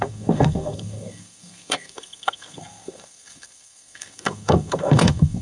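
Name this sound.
kayak paddle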